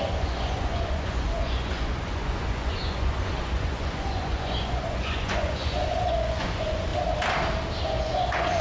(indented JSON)
{
  "title": "劉澳鶯山宮, Jinsha Township - Birds singing",
  "date": "2014-11-03 11:18:00",
  "description": "Birds singing, next to the temple\nZoom H2n MS+XY",
  "latitude": "24.49",
  "longitude": "118.39",
  "altitude": "6",
  "timezone": "Asia/Taipei"
}